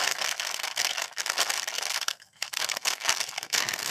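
Plastic seasoning sachet crinkling as powdered seasoning is shaken out of it, a dense crackle that breaks off briefly about halfway.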